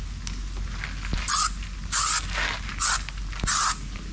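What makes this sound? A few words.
footsteps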